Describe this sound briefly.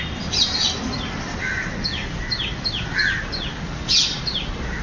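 Birds chirping over and over in short, quickly falling chirps.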